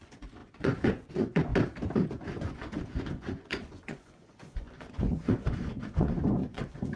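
Knocks, bumps and scrapes of a tall melamine-faced chipboard wardrobe carcass being shuffled across the floor and pushed into place against the wall. There is a cluster of sharp knocks about a second in, then rougher scraping and bumping.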